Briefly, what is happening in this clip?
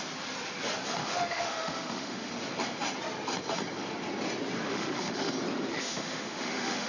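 Container wagons of a freight train rolling past close by, the wheels clattering steadily over the rail joints.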